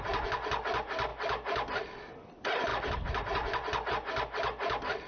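Motorcycle electric starter cranking the engine without it firing, in three attempts of about five turning-over strokes a second, each tailing off: the sound of a weak or flat battery.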